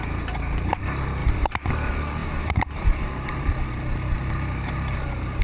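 ATV engine running steadily on a rough dirt trail, with several sharp knocks and rattles as the machine jolts over bumps, the loudest a cluster about one and a half and two and a half seconds in.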